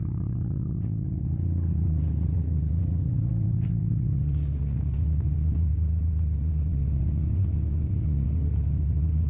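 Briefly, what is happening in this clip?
A 1993 Mazda RX-7's twin-rotor rotary engine, converted to a single turbo, idling steadily while its idle is being set on an aftermarket Adaptronic ECU; the idle pitch wavers a little up and down.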